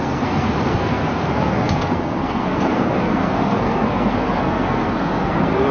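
Steady road-vehicle running noise heard from inside a moving vehicle: an even rumble and hiss with no distinct events.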